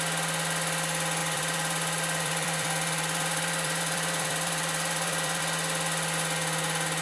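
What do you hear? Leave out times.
Steady whir and hum of an 8mm film projector running, with hiss and no change in pitch or level.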